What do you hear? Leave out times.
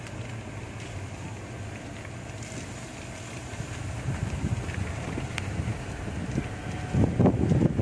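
Wind buffeting the microphone over a steady low rumble.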